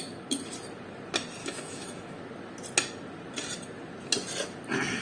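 Metal fork and spoon clinking and scraping against a plate of noodles: a string of sharp clinks, with a longer scrape near the end.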